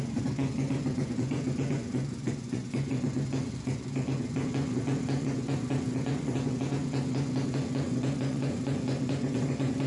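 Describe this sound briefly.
200cc engine-swapped small motorcycle running at a steady idle, its exhaust pulsing evenly with no revving.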